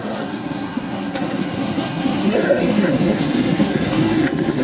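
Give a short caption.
Tatra T4D tram running along the street.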